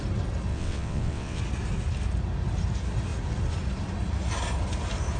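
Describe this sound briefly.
CSX freight train moving in a rail yard: a steady low rumble.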